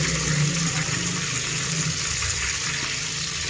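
Whole fennel seeds and green cardamom pods sizzling steadily in hot ghee: a soft, even frying hiss.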